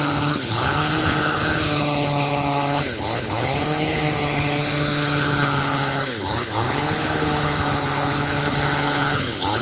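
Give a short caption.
Two-stroke chainsaw cutting into an old coconut-palm log, the engine held at high revs under load.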